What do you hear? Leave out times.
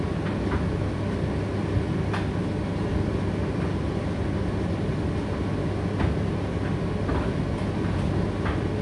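Indesit IDC8T3 condenser tumble dryer running mid-cycle: a steady machine hum with occasional light clicks.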